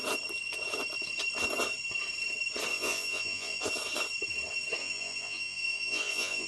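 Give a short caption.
A person eating spicy fried noodles by hand: repeated wet slurps and chewing noises all through, over a steady high-pitched whine.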